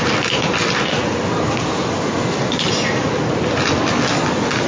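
Cat eating dry kibble: irregular crisp crunching and clicking as it chews, the sharpest about half a second in and again near the middle, over steady low background noise.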